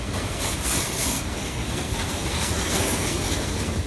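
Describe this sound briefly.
Freight train cars rolling past close by: a steady, loud rumble of steel wheels on rail, with repeated clacks as the wheels cross rail joints.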